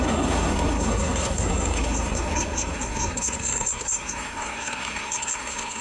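HO scale model passenger cars rolling past on the track, their wheels giving faint scattered clicks. A low hum from the train fades away by about the middle.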